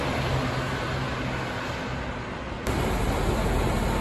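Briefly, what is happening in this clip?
Heavy semi-trailer trucks' diesel engines running and driving past.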